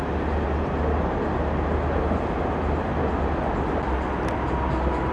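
Steady low rumble and hiss of open-air background noise, with a faint thin tone coming in about four and a half seconds in.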